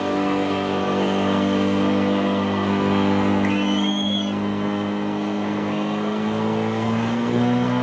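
Portable fire pump engine running at high revs with a steady drone, pumping water to the attack hoses. Its pitch shifts about six and a half seconds in, the sound drops near the end, and a sharp click comes just before the end. A short high whistle-like tone rises and falls about three and a half seconds in.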